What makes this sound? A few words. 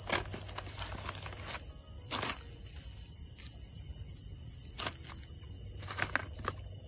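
insect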